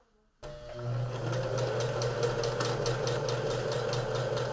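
Electric sewing machine starting up just under half a second in and then stitching steadily: a motor hum with a fast, even needle tick of about six stitches a second, sewing a straight seam through two layers of cotton fabric.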